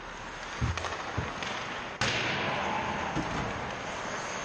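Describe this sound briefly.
Ice hockey play in an indoor rink.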